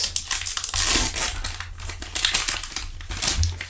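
Foil wrapper of a Topps trading-card pack being torn open and crinkled in the hands: a dense, continuous run of crackles.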